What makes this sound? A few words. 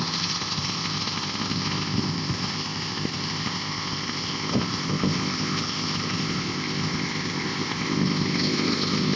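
farm machine engine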